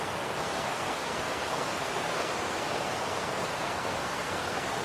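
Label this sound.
stream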